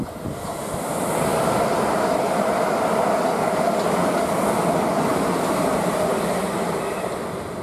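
A Southern Class 377 Electrostar electric multiple unit passes close by at speed. A rush of wheel and rail noise builds over about two seconds, with a few clicks from the wheels near the start. The rush holds steady with a faint steady tone through it, then eases off near the end.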